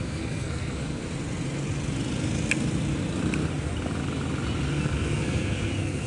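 Road traffic passing: a steady low engine rumble from cars and motorbikes. Two sharp clicks come about two and a half seconds in.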